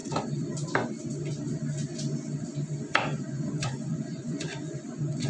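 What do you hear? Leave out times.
Chef's knife slicing red chillies on a wooden cutting board.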